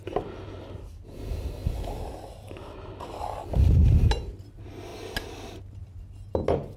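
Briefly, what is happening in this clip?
A metal carpenter's square clinking and knocking against a multilayer floor plank as it is set and shifted into place for marking.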